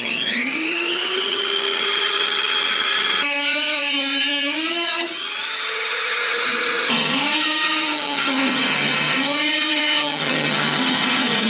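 Flexible-shaft Dremel rotary tool with a cutoff wheel: the motor spins up with a rising whine, then the wheel cuts through the rudder's aluminium nose skin. The whine wavers and dips in pitch as the wheel bites into the metal.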